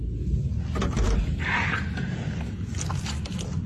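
An interior door being opened: a couple of sharp knocks about a second in, then a short rustle, over a steady low rumble of phone handling.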